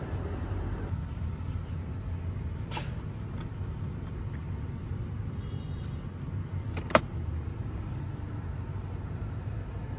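Steady low rumble with a few light clicks, and one sharp, loud click about three-quarters of the way through.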